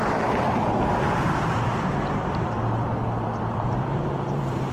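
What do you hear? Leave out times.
A motor vehicle's engine running with road noise.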